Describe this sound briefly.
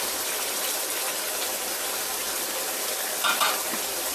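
Pot of beef keema and potato curry simmering steadily on the stove.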